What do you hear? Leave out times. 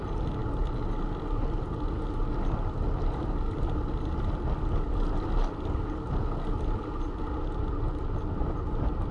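Steady rumble of wind buffeting and tyre noise on a camera microphone mounted on a moving bicycle, loud and unbroken.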